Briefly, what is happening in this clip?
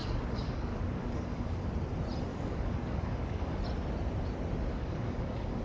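Outdoor city traffic noise.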